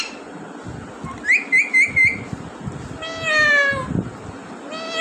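Pet green parakeet calling: two sharp clicks, a quick run of four short high chirps, then two longer drawn-out calls that slide down in pitch.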